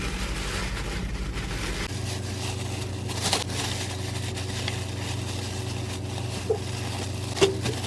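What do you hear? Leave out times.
A wooden spoon scraping rice out of a glass bowl.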